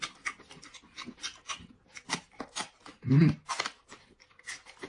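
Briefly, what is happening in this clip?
Close-miked eating sounds of a man chewing crab and a green chili pepper: wet chewing, lip smacks and mouth clicks throughout.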